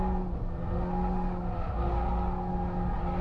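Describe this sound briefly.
Renault Sandero RS's 2.0-litre four-cylinder engine heard from inside the cabin, pulling hard on track.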